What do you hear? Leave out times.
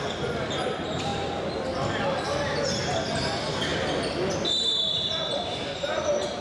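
Gym hubbub: many voices talking at once, echoing in a large hall, with basketballs bouncing on the hardwood court throughout.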